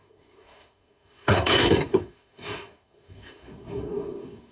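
Sliced fennel and apple salad tipped out of a ceramic bowl into a larger bowl: a loud clatter of bowl against bowl about one and a half seconds in, a short knock, then softer rustling of the slices and another knock at the end.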